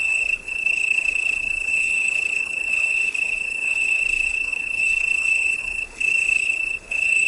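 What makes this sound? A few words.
cricket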